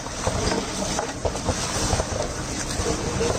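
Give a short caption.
Hand mixing raw chicken in a thick masala marinade inside a large aluminium pot: wet squelching with scattered clicks and scrapes against the metal, over a steady low background noise.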